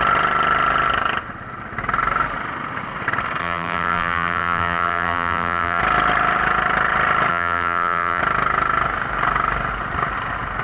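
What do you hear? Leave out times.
Onboard sound of a racing kart's engine running hard, its note dropping away several times as the throttle is lifted for corners and picking up again on the straights.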